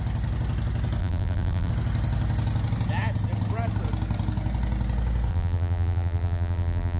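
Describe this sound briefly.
Harley-Davidson 121 cubic-inch V-twin idling steadily through Rinehart slip-on mufflers with a deep, even rumble, extremely loud for slip-on mufflers.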